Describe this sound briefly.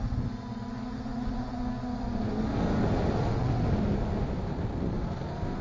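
Brushless motors and propellers of an MJX Bugs 3 (Force 1 F100 Ghost) quadcopter humming in flight, the pitch dropping and rising several times as the throttle changes. Wind buffets the drone's onboard microphone.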